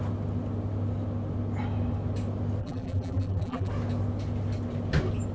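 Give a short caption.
Cabin noise of an electric passenger train under way, heard from inside the carriage: a steady low hum with scattered sharp clicks.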